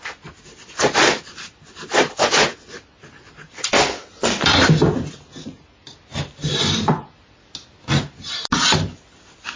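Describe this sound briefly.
Pencil scratching marking lines onto a pine board, with a steel square and folding rule being slid across and set down on the wood: a string of short, irregular scratching and rubbing strokes with pauses between them.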